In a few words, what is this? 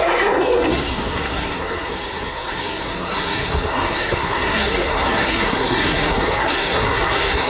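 passenger train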